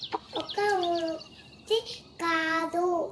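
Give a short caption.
A child's voice singing in long held notes, in three phrases.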